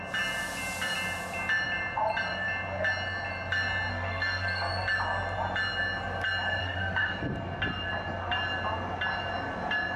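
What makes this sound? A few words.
commuter train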